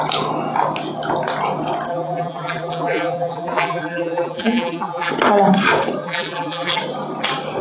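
Close-up eating sounds: chewing with small clicks and taps of utensils and bones against plates. A short voiced murmur comes about five seconds in, over a steady low hum.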